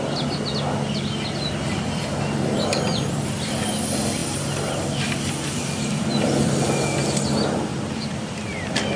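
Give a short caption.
Wild birds chirping in short, quick calls again and again over a faint steady low hum, with a few sharp light clicks scattered through.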